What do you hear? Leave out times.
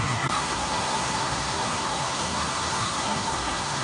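Three-stage vacuum-motor blower running on high, forcing air through a cyclone wood pellet burner and blasting the leftover burning charcoal out of its discharge tube: a steady rush of air with a thin, high motor whine.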